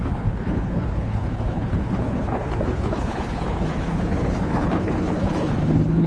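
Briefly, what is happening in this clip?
BNSF freight train's diesel locomotive running.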